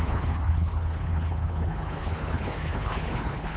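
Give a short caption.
Insects chirring in a steady, high, unbroken drone over a background hiss.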